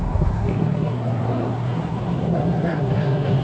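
A quiet pause with faint hiss and a low, steady hum that comes in about half a second in.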